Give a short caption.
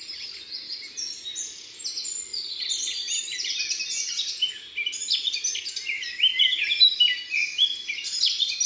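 A dense chorus of small birds chirping and twittering without a break, many short quick calls overlapping.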